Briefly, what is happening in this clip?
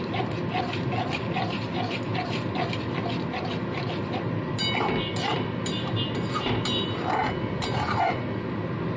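A metal spatula stirring and scraping a thick masala paste of yogurt and spices around a metal kadai in a steady rhythm of scrapes.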